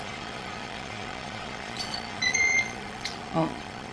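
A countertop air-fryer oven's timer beeping about two seconds in, a short beep and then a longer one, signalling that the cooking cycle has ended and the potatoes are done.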